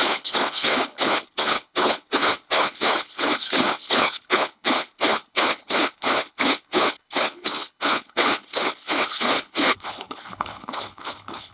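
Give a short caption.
Hand sanding of primed lamp panels.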